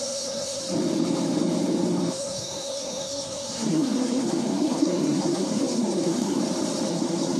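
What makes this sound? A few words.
shop vacuum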